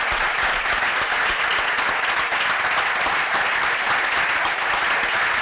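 A large audience applauding, many hands clapping at an even level.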